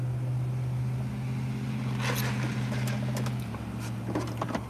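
Steady low hum of a truck idling, heard inside the cabin, easing off about three and a half seconds in. A slurp through a straw comes about two seconds in, and a few light knocks and clicks follow as a plastic cup is set down and a phone is handled.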